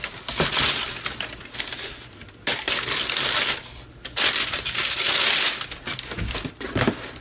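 Shoebox tissue paper rustling and crinkling in several swells as a sneaker is lifted out of it, with light handling of the cardboard box.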